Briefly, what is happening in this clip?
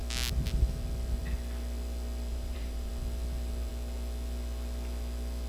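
Steady electrical mains hum through a quiet room, with a few brief sounds over it.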